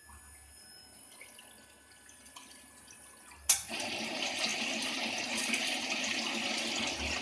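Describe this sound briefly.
Quench water rushing and splashing on a CNC induction hardening machine.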